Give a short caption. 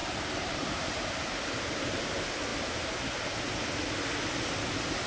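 Steady rush of heavy ocean surf breaking during a big swell, with no single wave standing out.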